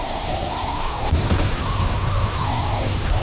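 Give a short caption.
A few faint computer mouse clicks over room tone.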